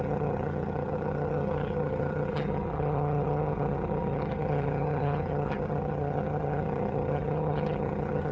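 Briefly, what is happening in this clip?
Hydraulic log splitter's engine running steadily, with a few sharp cracks and knocks as maple rounds split on the wedge.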